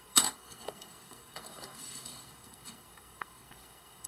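A hobby tool set down with one sharp tap, then a lighter tick, soft rustling as small plastic kit parts are handled, and a few faint clicks.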